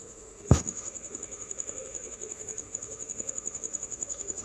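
Crickets chirping: a steady, fast, high-pitched pulsing trill. A single sharp click comes about three quarters of a second in.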